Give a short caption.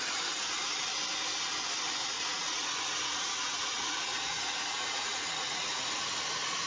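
Two pet dryers running together, one of them a floor-standing blower with a hose, giving a steady rushing blow while a dog is dried.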